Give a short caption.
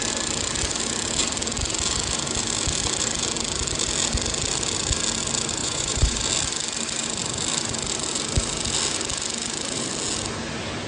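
Robotic arc welding.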